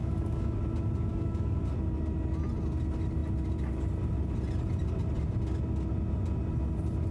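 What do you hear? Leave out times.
Diesel bus engine running steadily, heard from on board: a heavy low rumble with a steady whine over it, the whine that bus enthusiasts call a "hoover".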